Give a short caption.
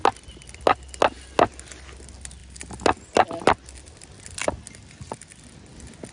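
Knife chopping a green citrus fruit on a wooden stump chopping block.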